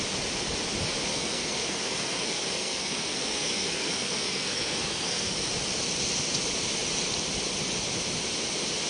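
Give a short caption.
Muddy floodwater rushing and churning in a swollen river, a loud, steady noise of fast-moving water.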